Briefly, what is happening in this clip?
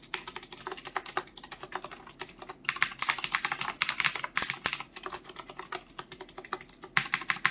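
Fast, continuous typing on a first-revision Razer BlackWidow mechanical keyboard with clicky blue switches, a dense run of sharp clicks with a couple of brief pauses. With PBT keycaps on O-rings and foam packed into the case, the clack of keys bottoming out is damped and mainly the switch clicks remain.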